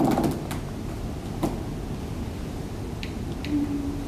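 Plastic clicks and rattles from a Doona car seat stroller's fold-out canopy being worked by hand, loudest right at the start, with a few single sharp clicks after.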